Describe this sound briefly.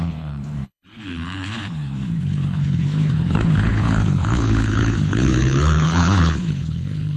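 Yamaha YZ250F dirt bike's carbureted single-cylinder four-stroke engine revving hard and easing off over and over as it rides a motocross track, the pitch climbing and dropping with throttle and gear changes.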